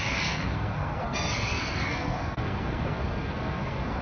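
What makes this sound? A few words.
crow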